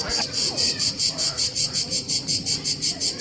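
Cicadas singing in the trees: a loud, high, rapidly pulsing buzz at an even rhythm of about four to five pulses a second.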